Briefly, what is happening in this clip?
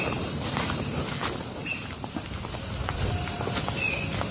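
Footsteps through grass and soft ground, over a steady high-pitched insect drone.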